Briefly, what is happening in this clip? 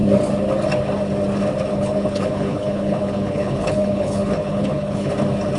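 Hotpoint WMA34 washing machine in its main wash.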